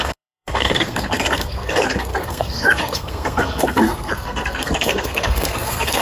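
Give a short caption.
A mixed flock of ducks, northern shovelers, northern pintails and common pochards among them, calling over and over in short calls.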